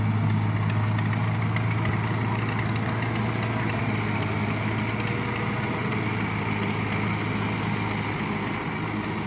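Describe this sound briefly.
Tractor engine running steadily under load, driving a PTO forage harvester that chops standing maize for silage and blows it into a trailer.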